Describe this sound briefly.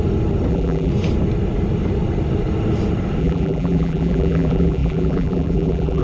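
Wind buffeting the microphone of a bicycle rider in motion: a steady low rumble with tyre noise on gravel and a few faint ticks.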